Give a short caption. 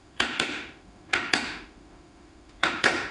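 Wooden mallet striking a chisel to chop waste across the grain of a small mortise in hardwood.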